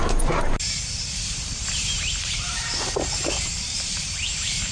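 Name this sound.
leopard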